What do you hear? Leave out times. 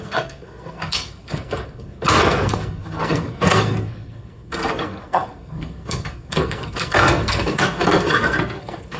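Rusty sheet-steel floor pan of a 1968 Pontiac Firebird being pried and worked loose with hand tools: irregular metal scraping, creaking and knocks.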